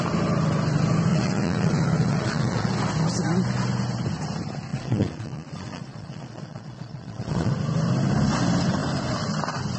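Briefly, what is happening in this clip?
A car engine running, its pitch slowly rising and falling, with voices over it.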